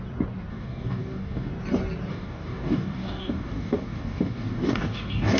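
Light plastic and metal clicks and knocks, roughly one a second, as a road bike frame is lowered onto the mounting rail of a Topeak Pakgo X hard bike case and its catches are clipped in, over a low steady background rumble.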